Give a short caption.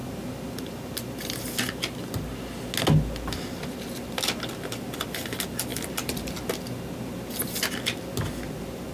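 Trading cards being flipped through and handled: scattered small clicks and taps.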